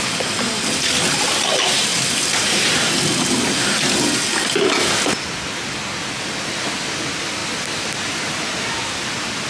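Tap water running into a stainless steel sink while a glass and dishes are rinsed, with a few clinks and knocks as they are handled. About five seconds in the running water cuts off suddenly, leaving a quieter steady hiss.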